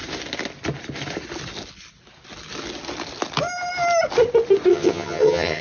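Tissue paper rustling and crinkling as it is pulled open inside a gift box, with a short pause about two seconds in. Past halfway comes a high, held vocal note, then a quick run of short falling notes.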